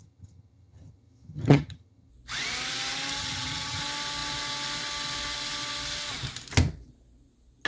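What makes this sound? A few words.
power drill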